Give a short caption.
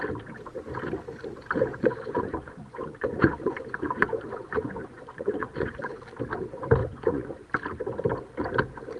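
Kayak on the water: paddle splashing and water lapping against the hull, in an uneven run of small splashes and drips.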